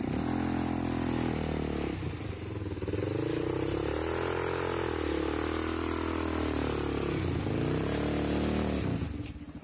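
Sport quad bike (ATV) engine revving, its pitch rising and falling in waves, then easing off to a lower, pulsing run near the end.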